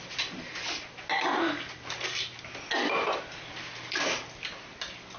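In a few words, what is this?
cutlery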